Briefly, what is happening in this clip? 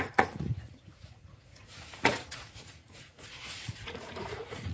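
Four quick sharp knocks.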